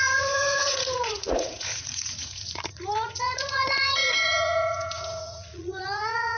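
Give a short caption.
Young children singing long, drawn-out notes that rise and fall, in three spells.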